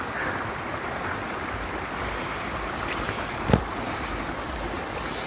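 Steady rushing outdoor noise, such as wind and running water make, with one short sharp knock about three and a half seconds in.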